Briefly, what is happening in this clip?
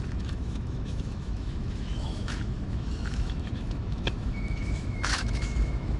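Hand digging tool chopping and scraping into soft soil, with scattered sharp knocks, over a steady low rumble.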